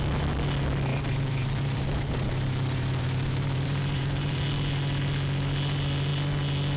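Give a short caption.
Quadcopter's electric motors and propellers humming steadily, heard close up from the camera on board.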